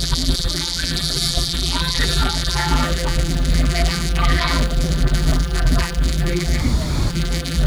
臺灣大學, Taiwan - In the University Square
In the University Square, Holiday Many tourists, Very hot weather, Cicadas cry
Taipei City, Taiwan, 28 June 2015, ~17:00